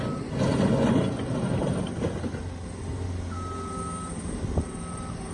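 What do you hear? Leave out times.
Caterpillar 242B skid steer's diesel engine running under load as it works back and forth, its backup alarm sounding several runs of slow, evenly spaced beeps while it reverses.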